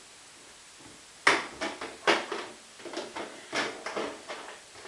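A quick, irregular run of about a dozen light clicks and knocks, like something being handled, starting about one and a half seconds in and ending shortly before the end.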